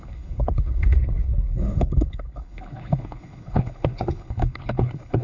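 Underwater sound of a scuba diver's exhaled breath: a burst of bubbles rumbles past the camera for a couple of seconds, followed by scattered clicks and crackles.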